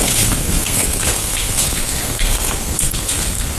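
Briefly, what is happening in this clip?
Young puppy eating soft wet food from a bowl: faint, irregular smacking and chewing clicks, with a few sharper clicks among them.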